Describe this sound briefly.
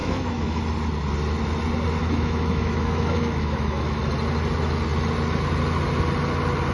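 Fiatagri 180-90 tractor's diesel engine running hard under load as it drags a tractor-pulling sled.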